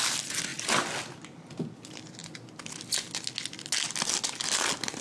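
Foil wrapper of a baseball card pack crinkling as it is picked up, then being torn open, with sharp crinkles and rips loudest about three and a half to four and a half seconds in.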